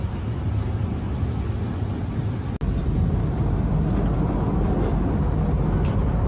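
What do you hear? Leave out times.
Steady rumble of an electric intercity train running, heard from inside the carriage, with a few light clicks over it.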